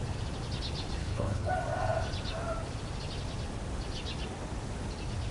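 Greater coucal giving one short call about one and a half seconds in, over high chirps of small birds repeating roughly once a second and a steady low hum.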